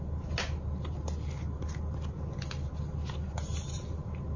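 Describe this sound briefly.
Scattered small clicks and taps of a plastic glue bottle being handled and its pink cap twisted off, with papers shifting on the table.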